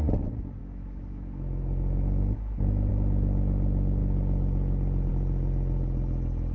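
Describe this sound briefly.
Exhaust of a 2022 Toyota Supra GR 3.0's turbocharged inline-six, parked and idling.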